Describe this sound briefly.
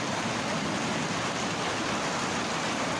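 Steady rushing of flowing floodwater.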